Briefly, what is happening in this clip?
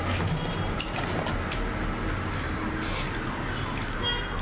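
Close-miked eating of fried chicken: sharp crunches, clicks and wet chewing as pieces are pulled apart and bitten, over a steady low hum.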